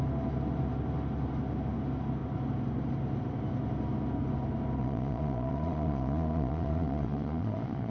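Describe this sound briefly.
Articulated diesel bus (a 2004 Neoplan AN459 with a Caterpillar C9 engine) heard on board under way, the engine's rumble under a steady high howl.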